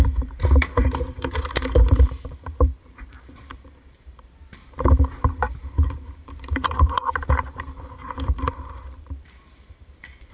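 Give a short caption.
Paintball markers firing: sharp pops in bursts, mixed with knocks and rumble from the gun-mounted camera being handled.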